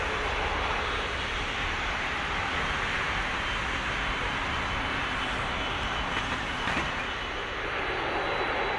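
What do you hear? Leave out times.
Airbus A330-200's twin Rolls-Royce Trent 700 turbofans running at low taxi thrust as the airliner rolls onto the runway: a steady jet rumble and rush with a faint high whine.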